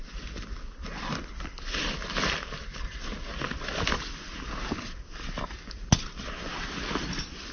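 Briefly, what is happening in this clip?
Irregular crunching and rustling of a person moving through forest litter and twigs, with a few sharp clicks.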